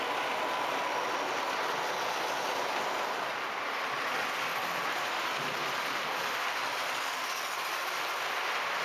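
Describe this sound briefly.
O gauge model trains running on the layout's track: a steady rolling clatter of wheels over the rails as coaches and a goods train with tank wagons pass close by.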